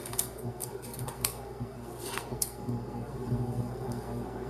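Plastic sausage packaging crinkling in a few brief crackles as hot Italian sausage is squeezed out of it into a pot, over a steady low hum.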